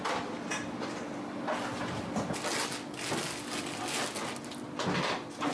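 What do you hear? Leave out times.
Irregular knocks and clinks of dishes, pots and utensils being handled in a restaurant kitchen, over a steady low hum.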